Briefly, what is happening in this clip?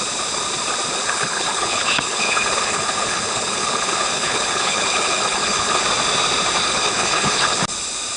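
Steady high insect chorus in tropical forest, a continuous buzzing drone at several pitches.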